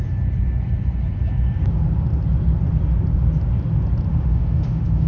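Taiwan High Speed Rail train running at speed, a steady low rumble that cuts off abruptly near the end.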